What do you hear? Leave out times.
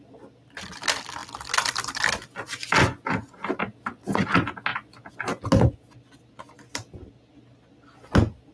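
A deck of tarot cards being shuffled and handled: bursts of card rustling and sliding, with several sharp taps of the deck.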